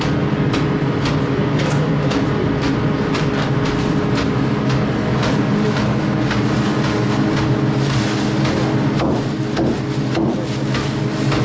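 Knife chopping onions by hand on a wooden board, regular strikes about twice a second, over a steady mechanical hum. A plastic bag rustles briefly, then a few louder thumps come near the end.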